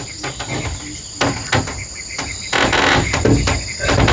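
Insects chirring steadily, with scattered knocks and clatters from building work on a wooden hut; the loudest clatter comes about three seconds in, and another near the end.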